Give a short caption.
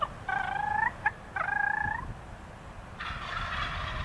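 Wild turkey gobbling.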